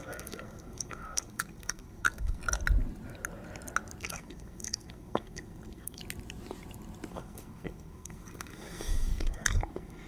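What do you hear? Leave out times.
Close-miked ASMR mouth sounds: a run of sharp, wet clicks and smacks.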